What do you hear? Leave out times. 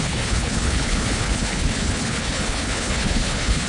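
Steady rain falling on a road and vegetation during a thunderstorm.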